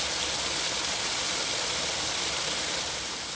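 Overflow water from a full reservoir gushing out of two outlets in a stone dam wall and splashing onto a concrete channel below: a steady rushing splash, a little fainter near the end.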